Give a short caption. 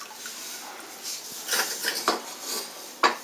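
Liquid glaze sloshing and dripping as small fired clay pieces are dipped by hand into a large tub of glaze, with scattered sharp clinks and knocks of the ceramic pieces.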